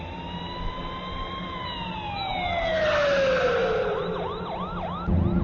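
Emergency vehicle siren: a long wail that rises, holds and then slowly falls, overlapped from about halfway by a fast yelping siren cycling about three times a second.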